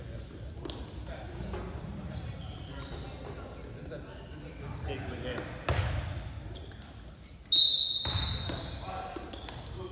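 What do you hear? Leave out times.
Youth basketball game in a gym hall.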